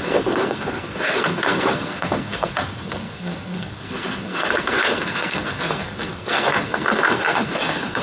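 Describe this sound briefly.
A sheet of paper being handled and folded: faint, irregular rustling and crinkling with short crackles as it is creased and lifted.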